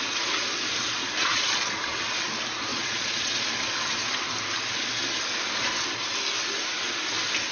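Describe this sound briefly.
Kitchen tap running with warm water onto a rusty cast iron skillet in a stainless steel sink as it is rinsed.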